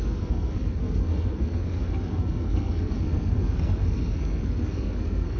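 Steady low rumble of road, tyre and running-gear noise inside the cabin of a 2013 Subaru Forester cruising at highway speed.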